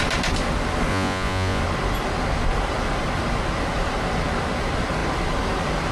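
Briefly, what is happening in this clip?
A Lasko high-velocity fan and three box fans running together on low speed, a steady rush of air.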